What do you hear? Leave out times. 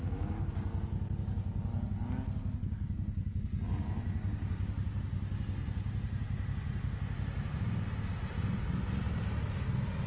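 Off-road 4x4 vehicle's engine running under changing load, its pitch rising and falling as it drives.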